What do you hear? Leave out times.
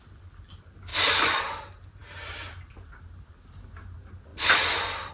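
A man's hard breaths out while pressing dumbbells.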